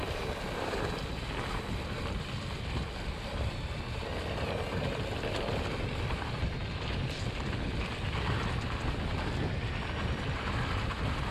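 Mountain bike rolling along a trail with wind buffeting the microphone: a steady rushing noise with a heavy low rumble.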